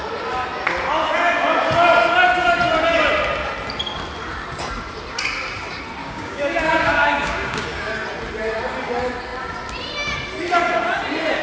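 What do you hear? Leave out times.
A handball bouncing and thudding on a sports-hall floor among high-pitched shouting voices, echoing in the large hall.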